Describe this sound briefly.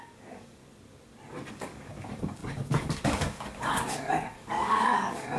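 Italian greyhounds vocalizing.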